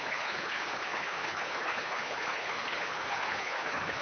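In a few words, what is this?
applause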